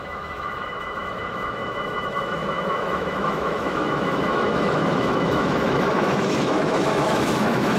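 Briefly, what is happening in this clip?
Electric NS Sprinter passenger train passing close by, its wheels running loud over the rails.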